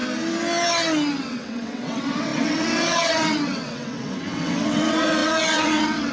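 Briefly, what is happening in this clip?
Several radio-controlled touring cars with small two-stroke engines racing together, their engines rising and falling in pitch as they accelerate, lift off and rev again.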